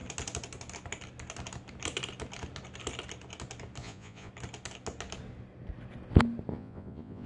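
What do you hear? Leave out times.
Typing on a Happy Hacking Keyboard.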